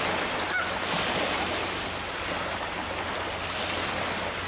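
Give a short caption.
Small lake waves lapping and washing onto a pebble beach in a steady wash.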